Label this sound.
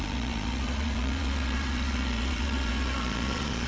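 tractor engine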